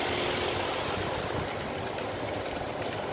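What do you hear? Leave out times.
A motor vehicle's engine running steadily.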